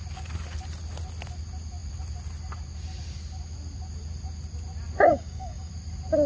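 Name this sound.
animal call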